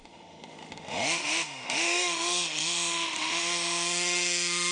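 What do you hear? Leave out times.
Rovan Baja 5T's 32cc two-stroke petrol engine running.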